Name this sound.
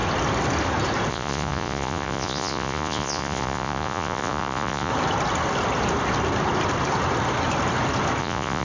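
river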